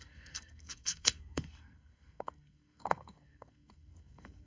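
Scattered small metallic clicks and scrapes of a thin metal tool prodding inside an RC car wheel's hub, working loose the wheel hex that has stuck in it.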